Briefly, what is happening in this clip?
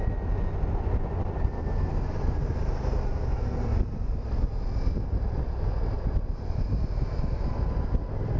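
BMW C650 GT maxi-scooter's parallel-twin engine under way on a winding road, its note rising and falling as it speeds up and slows through the curves. Heavy wind rumble on the microphone, with a thin high whine that drifts slowly up and down.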